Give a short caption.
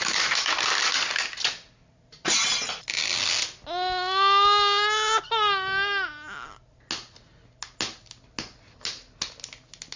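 A crinkly printed wrapper and tape are torn and peeled off a plastic mystery-ball capsule in several bursts of crackling.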